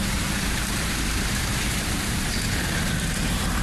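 Steady outdoor background noise: a low rumble under an even hiss, with no distinct events.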